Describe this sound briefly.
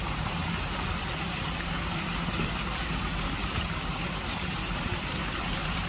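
Steady rush of lake fountain jets spraying and splashing onto the water, over a low steady hum.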